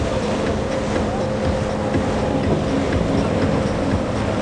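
Suzuki outboard motor on a center-console boat running at speed, a steady engine hum over the rush of its wake and the waves.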